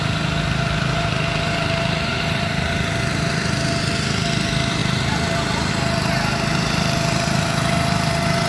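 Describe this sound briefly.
Warthog floating pump's engine running steadily at constant speed while pumping out floodwater.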